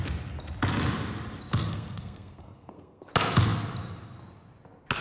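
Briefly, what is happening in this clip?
A basketball being dribbled and shot, bouncing on the hardwood floor of a large empty gym at uneven intervals.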